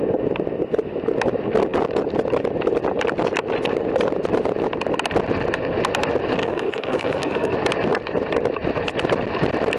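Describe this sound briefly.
Steady wind rushing across the microphone, with many scattered sharp ticks throughout.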